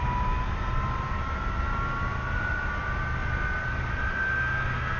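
Airbus A300-600R jet engines whining, the pitch rising slowly and steadily as they spool up, over a constant low rumble.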